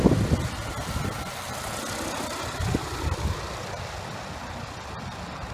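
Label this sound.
hang glider motor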